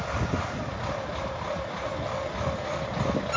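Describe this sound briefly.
Kalmar LMV 20-1200 heavy forklift's diesel engine running as the truck moves slowly: a low rumble with a steady hum.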